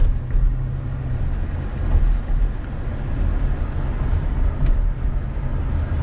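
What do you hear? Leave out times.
A car driving slowly, heard from inside the cabin: a steady low rumble of engine and tyre noise.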